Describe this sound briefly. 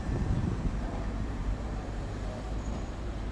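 A Hankai Tramway streetcar passing close: a heavy rumble and several sharp clacks of the wheels over the track joints.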